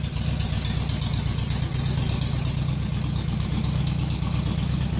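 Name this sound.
motorcycle engine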